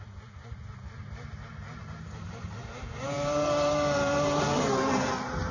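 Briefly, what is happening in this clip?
Polaris Indy snowmobile with the 900 cc two-stroke 9R engine approaching and passing by at speed.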